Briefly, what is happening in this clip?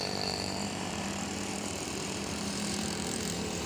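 Motor vehicles passing on a road, with a steady low engine hum throughout.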